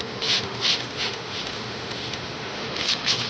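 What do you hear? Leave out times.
Trigger spray bottle squirting onto honey bees on an open hive.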